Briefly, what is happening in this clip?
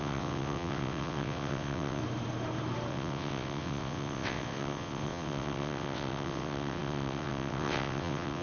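Automatic rotary bottle-filling machine running: a steady low mechanical hum under a broad whir.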